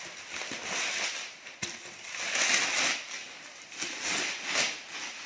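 Bubble wrap and a tape-wrapped cardboard box being handled and pulled apart: crinkling, rustling and scraping, loudest about two and a half seconds in.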